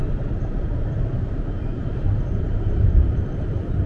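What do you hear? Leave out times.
TTC subway car running through the tunnel between stations, heard from inside the car: a steady, low rumble of wheels on rail with small swells in loudness.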